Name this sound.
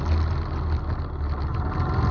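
ATV engine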